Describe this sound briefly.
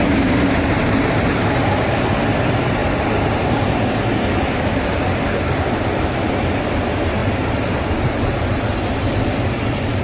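Freight train of tank wagons and hopper wagons rolling past behind an electric locomotive.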